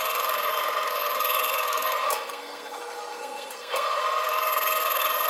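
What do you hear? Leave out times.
Carbide tool taking a facing cut across a welded stainless steel impeller on a Monarch lathe, a steady high-pitched ring while the tool is in the cut.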